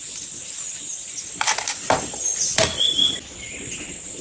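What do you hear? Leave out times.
Small birds chirping again and again over a steady high insect whine.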